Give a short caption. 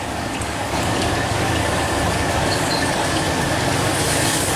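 Marinated chicken pieces deep-frying in a steel kadai of hot oil.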